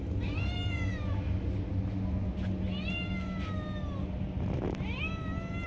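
A cat meowing three times, each a call of about a second that rises and falls in pitch, over a steady low hum.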